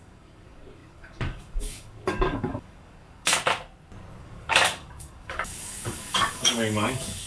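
Kitchen handling sounds at a stove: a handful of separate clinks and knocks of pans, lids and utensils, with a high hiss in the last couple of seconds.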